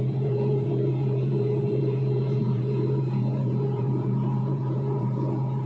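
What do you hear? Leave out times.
Diesel engine of a Komatsu 825 motor grader running steadily under load while it grades a muddy road.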